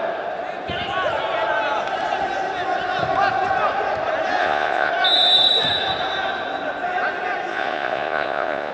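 Wrestling shoes squeaking on the mat in short chirps as two wrestlers grapple, over the noise of voices in a large hall. A short high tone sounds a little past halfway.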